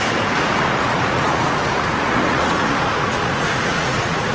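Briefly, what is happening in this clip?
Ice hockey rink ambience during play: a steady rushing noise.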